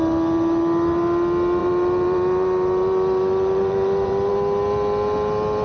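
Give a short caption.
Sportbike engine at highway speed, heard from the rider's seat over wind and road noise.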